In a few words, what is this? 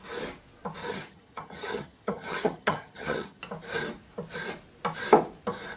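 carving knife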